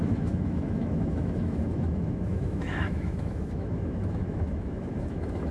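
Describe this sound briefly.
Jet airliner cabin noise heard from a window seat: a steady low rumble of engines and airflow.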